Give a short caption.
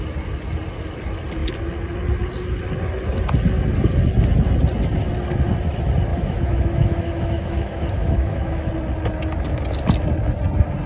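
E-bike electric motor whining at a steady pitch that drifts up and down with riding speed, under heavy wind buffeting on the microphone.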